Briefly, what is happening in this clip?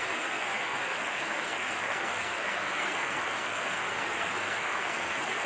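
Steady rushing noise that holds completely even, like flowing water, with no separate knocks or voices standing out.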